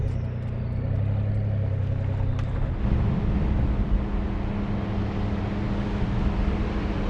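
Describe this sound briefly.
Pickup truck driving on a dirt road: a steady low engine hum with road and tyre noise.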